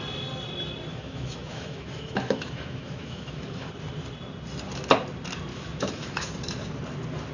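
A hand rubbing turmeric and salt into quartered eggplant pieces in a metal bowl: faint handling and rubbing, with a few light clicks and knocks of the pieces against the bowl.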